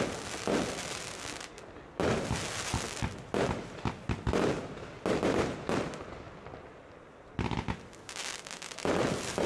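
A firework battery firing aerial shots: sharp launch bangs and star bursts come in quick irregular clusters with short gaps between them. The loudest cluster starts about two seconds in.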